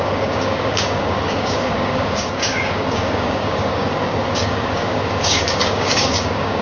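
Eggshell crackling and clicking in short bursts as a boiled egg is peeled by hand, over a steady background rumble.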